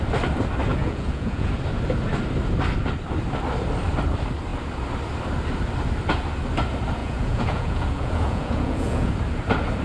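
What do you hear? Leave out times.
Heritage train riding on the line: a steady low rumble from the running gear, with the clickety-clack of the wheels clicking over rail joints.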